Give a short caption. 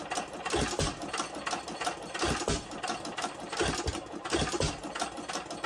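2 hp Root & Vandervoort single-cylinder hit-and-miss engine running unloaded.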